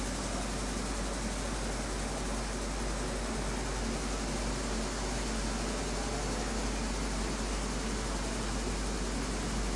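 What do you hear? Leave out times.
Fully automatic stone atta chakki flour mill plant running: its electric motors, blower and stone mills make one steady, loud mechanical drone with a deep hum underneath.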